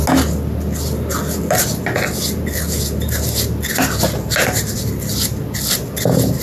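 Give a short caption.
Brush scrubbing cleaning agent into the dirty metal casting of a vintage Suffolk engine: quick, scratchy back-and-forth strokes, with a few sharper clicks as the brush knocks against the metal.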